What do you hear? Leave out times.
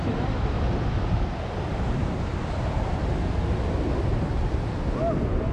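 Iguazu Falls and the rapids of the Iguazu River above them: a steady, dense rush of falling and churning water, heaviest in the low rumble.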